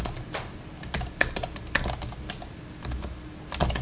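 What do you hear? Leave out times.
Computer keyboard typing: irregular runs of fairly quiet keystrokes with short pauses, a few strokes louder than the rest.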